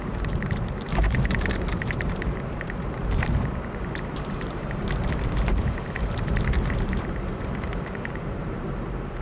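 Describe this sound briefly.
Car engine and tyre noise heard from inside the cabin while driving, with a few short knocks and rattles from bumps in the road.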